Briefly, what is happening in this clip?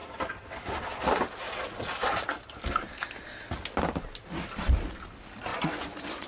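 Small airsoft gearbox parts being handled on a workbench: a run of clicks, light knocks, scrapes and rustling.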